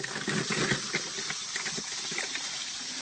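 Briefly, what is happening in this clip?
Boiled crawfish poured from a perforated stainless-steel boil basket into a plastic cooler.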